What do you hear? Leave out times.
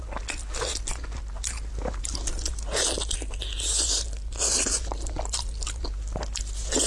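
Close-miked mouth biting and chewing braised, glazed pork head meat: a run of irregular wet bites and chews.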